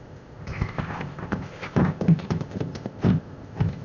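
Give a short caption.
Hands handling plastic storage tubs and clear plastic grow bags: irregular knocks, clicks and crinkling rustles, over a low steady hum.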